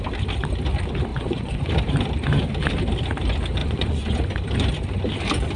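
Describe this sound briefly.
A lowered Toyota Kijang driving over a rough gravel road, heard from inside the cabin. The engine and tyre noise run steadily, with a few sharp knocks and rattles as the car jolts over the stones.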